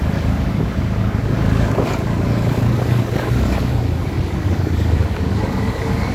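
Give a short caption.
Auto-rickshaw's engine running in city traffic, heard from inside the open cab, its pitch rising and falling as it speeds up and slows, over steady road noise.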